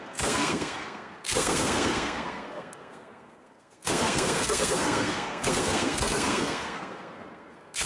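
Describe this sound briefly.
M240B 7.62 mm belt-fed machine gun firing about a dozen short bursts of automatic fire, each ringing out and fading away before the next.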